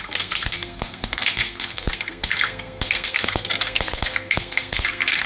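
Mustard seeds and whole spices spluttering in hot oil in a steel kadai: irregular sharp pops and crackles, several a second.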